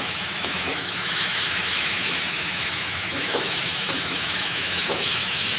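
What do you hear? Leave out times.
Raw banana pieces and masala sizzling in hot oil in a metal kadhai, with a steady hiss, while a metal spatula stirs them and now and then scrapes the pan.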